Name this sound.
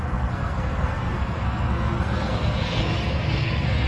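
bird flock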